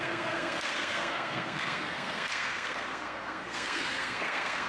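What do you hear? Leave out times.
Ice hockey play: skates scraping the ice, with several thuds and slams of puck, sticks and bodies against the boards.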